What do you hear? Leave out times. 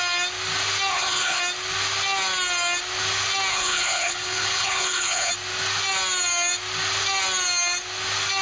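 Bosch 500 router running as the spindle of a small hobby CNC machine, its bit cutting a pocket in hardwood. A steady high whine with cutting noise.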